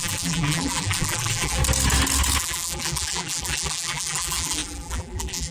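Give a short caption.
A 2K polyurethane aerosol spray can being shaken hard.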